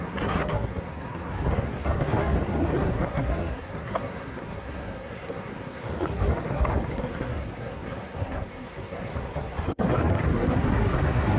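Hurricane-force wind blowing and buffeting the microphone, with heavy rain. There is a split-second dropout about nine and a half seconds in, and the low rumble is louder after it.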